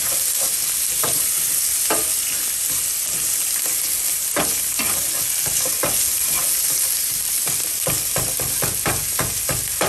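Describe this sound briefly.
Chopped onion and garlic sizzling in a copper-coloured nonstick frying pan, with a steady hiss.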